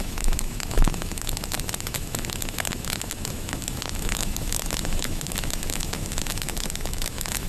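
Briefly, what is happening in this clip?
Wood campfire crackling.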